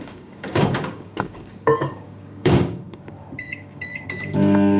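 Microwave oven being loaded and started: a couple of clunks from the door, three short keypad beeps, then the oven starts running with a steady hum near the end.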